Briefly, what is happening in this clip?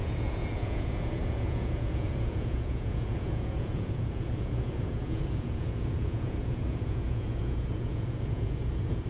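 Interior running sound of an Osaka Metro 22 series subway car: a loud, steady rumble of wheels and running gear.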